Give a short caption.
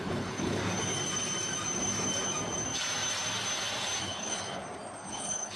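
Tosaden 600-series tram running on its rails.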